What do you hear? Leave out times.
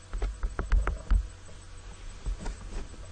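A few sharp knocks and clicks with dull thumps under them.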